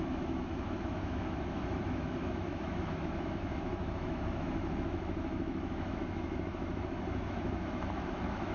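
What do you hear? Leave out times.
Diesel engines of several LiuGong 6122E single-drum rollers (soil compactors) running steadily under load as the machines travel slowly together over the road base, a continuous heavy hum with a fast low flutter.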